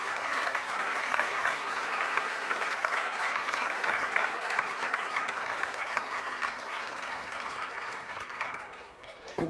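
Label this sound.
applause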